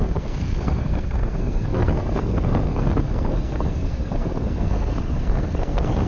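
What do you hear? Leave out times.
Heavy wind rumble on the microphone of a moving motorbike, with the bike's engine faintly underneath.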